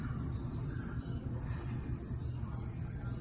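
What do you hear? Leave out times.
Insects trilling: one steady, unbroken high-pitched tone over a low background rumble.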